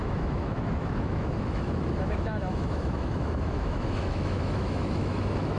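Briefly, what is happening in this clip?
Motorcycle engine running at a steady cruise, buried in a continuous rush of wind on the helmet microphone.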